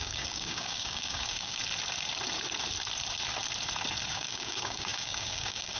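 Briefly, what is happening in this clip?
Mineral-spring water gushing steadily from an open pipe outlet and splashing onto the ground below, a constant rushing noise with faint scattered ticks.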